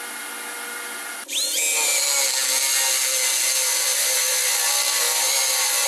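A table saw runs steadily for about two seconds. Then a cordless drill spins up with a rising whine and bores a Forstner bit into a wooden board, running steadily for about four and a half seconds before it stops abruptly.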